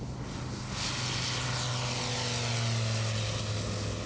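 Light single-engine propeller aircraft at full takeoff power on a grass strip, lifting off and climbing past close by. The engine and propeller grow louder to a peak about three seconds in, then begin to fade.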